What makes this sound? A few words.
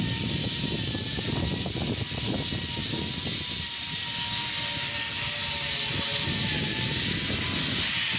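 hiss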